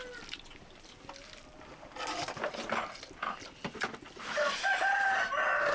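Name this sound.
rooster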